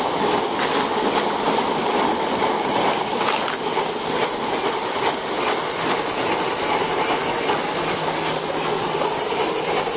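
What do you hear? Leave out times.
Gauge 1 live-steam model locomotives running on a garden track, with steam hissing steadily.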